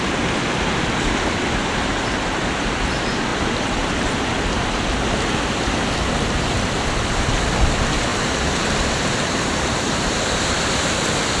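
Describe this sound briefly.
Fast, swollen river water rushing and churning over rocks: a steady, even rushing noise, with a couple of brief knocks.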